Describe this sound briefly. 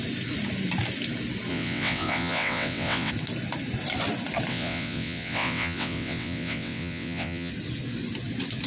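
Chunks of pork butt deep-frying in a pot of hot oil: a steady sizzle scattered with sharp pops and crackles, with a bamboo skimmer stirring through the oil and lifting pieces out.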